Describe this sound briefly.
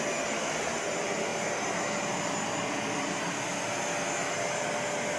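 Bissell ProHeat 2X Revolution Pet Pro (model 1986) upright carpet cleaner running steadily while pushed over carpet: the suction motor's rushing air with a constant whine on top.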